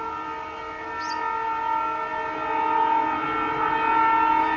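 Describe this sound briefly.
Indian Railways diesel locomotive sounding its multi-tone air horn in a long, steady blast as it approaches with a passenger train.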